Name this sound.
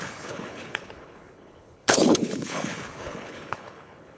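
rifle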